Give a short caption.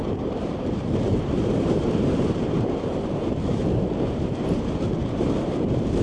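Steady low rumble of wind buffeting a body-mounted action camera's microphone, mixed with the tyres of a mountain bike running fast down a dirt trail.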